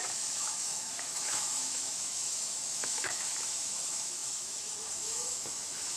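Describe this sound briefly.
Light clicks and taps of a pistol being handled in a fabric PDA-style holster, over a steady hiss.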